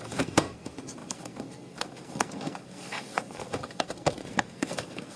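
A cardboard doll box with a plastic window being handled and opened: irregular clicks, knocks and rustles of the packaging.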